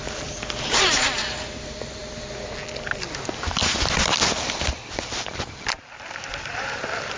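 Handling of a baitcasting rod and reel: scattered clicks and rattles, with a short run of quick zipping, rattling clicks from the reel about four seconds in and one sharp click near six seconds.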